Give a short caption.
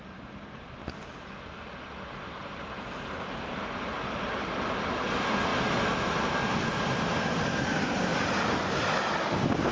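Container freight train approaching and passing at speed close by.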